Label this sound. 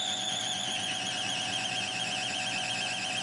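lathe drill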